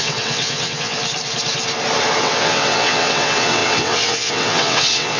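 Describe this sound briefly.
A separate vacuum cleaner running steadily as its nozzle is passed over a Dyson cyclone assembly and bin to suck out dirt.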